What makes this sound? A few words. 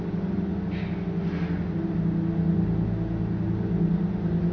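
hum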